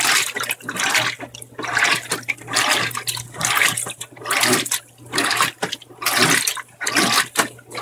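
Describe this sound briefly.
Electrolux LDD16 16 kg top-load washing machine agitating a load at medium water level.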